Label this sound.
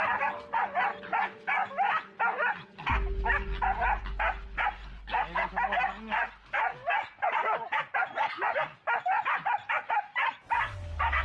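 dog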